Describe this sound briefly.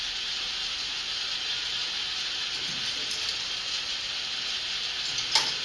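K'nex marble-run machine running: a steady hissing whir from its motorized ball lift and balls rolling along plastic track.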